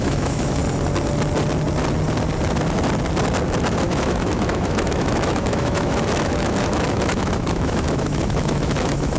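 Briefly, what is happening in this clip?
VITA-01 race car's four-cylinder engine running hard at racing speed, heard from an onboard camera with heavy wind buffeting on the microphone. The engine note climbs several times as the car accelerates.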